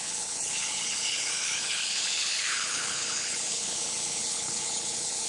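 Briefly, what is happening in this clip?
Shop vac driving a home-made bucket extractor, sucking water and air through a clear upholstery tool drawn across a fabric car seat: a steady motor whine under a rushing hiss of suction.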